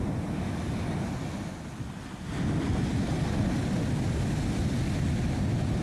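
Ocean waves breaking and washing up a sandy beach, with wind rumbling on the microphone; the surf grows louder a little over two seconds in.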